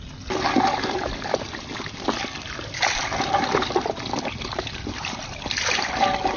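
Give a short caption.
Water and small live fish tipped from a steel bowl into a wet bamboo basket.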